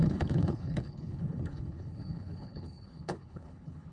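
Bus running and slowing, heard from inside, with rattling knocks in the first second. A thin high squeal starts about two seconds in and is cut off by a sharp clack just after three seconds, then the running sound dies down.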